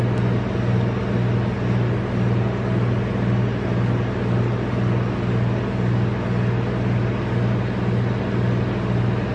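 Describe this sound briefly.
Steady low mechanical hum of a rolled-ice-cream machine's refrigerated cold plate, the compressor running to keep the steel pan frozen.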